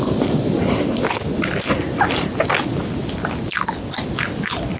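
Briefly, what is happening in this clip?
Close-miked eating sounds: chewing soft chocolate roll cake with cream, with many sharp, irregular clicks and taps as the utensil digs into the cake on the plate.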